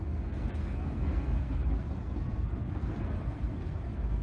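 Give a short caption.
Freight train of autorack cars rolling past.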